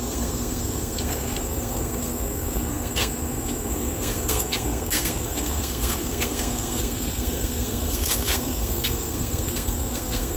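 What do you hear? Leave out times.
Steady high-pitched insect chorus over a low rumble.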